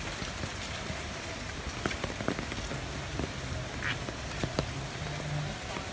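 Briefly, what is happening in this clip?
Steady rain falling on large tropical leaves and a paved garden path, with scattered drips and taps.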